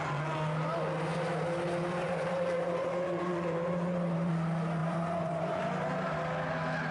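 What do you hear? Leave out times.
Engines of a pack of small saloon race cars running flat out around an oval track, a steady loud drone of several overlapping engine notes.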